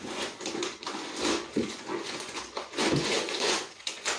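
Wrapping being torn and peeled off a small box by hand, a run of uneven crinkling rips.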